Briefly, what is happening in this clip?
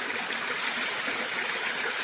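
Steady rush of running water, with a thin, high, unbroken-sounding whine above it that drops out briefly a few times.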